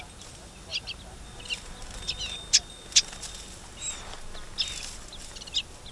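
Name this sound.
bush warbler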